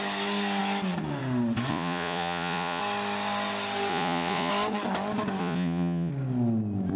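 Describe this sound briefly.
Rally car engine worked hard, its revs climbing and dropping sharply over and over as it is driven flat out through the gears and lifts for corners.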